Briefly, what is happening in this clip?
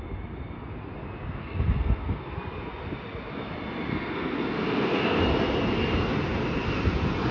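Airbus A380 on final approach passing low overhead.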